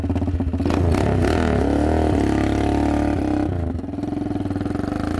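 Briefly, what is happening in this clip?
A 200cc Lifan 163FML single-cylinder four-stroke engine in a Doodlebug minibike is being ridden. It revs up and eases off several times, its pitch climbing with each pull. The owner judges the engine to run a little lean under load.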